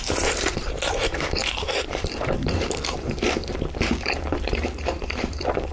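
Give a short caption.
Close-miked biting and chewing of a yangnyeom-sauced fried chicken drumstick: the fried coating crunching, with dense, irregular crackles throughout.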